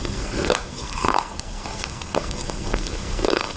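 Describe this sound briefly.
Biting and chewing brittle white chalk-like sticks close to the microphone: a run of sharp crunches and snaps, some in quick clusters, with quieter chewing noise between.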